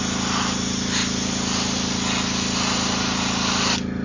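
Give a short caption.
Gravity-feed airbrush spraying thinned smoke tint onto a clear plastic windscreen at about 8 PSI.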